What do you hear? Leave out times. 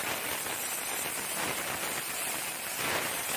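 CNC plasma cutter torch cutting steel plate: the plasma arc gives off a steady, loud hiss.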